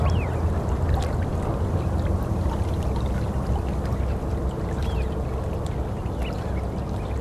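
Low, steady rumbling of wind on the microphone over open ground, with a few faint high chirps scattered through it.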